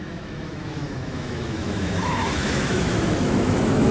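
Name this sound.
airplane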